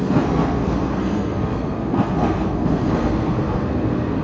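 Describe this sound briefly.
New York City Subway train rolling into a terminal station, a loud steady rumble with rhythmic clicking over the rail joints.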